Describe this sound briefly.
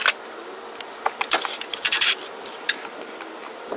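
Scattered metallic clicks and clinks of hand tools and engine parts being handled, irregular.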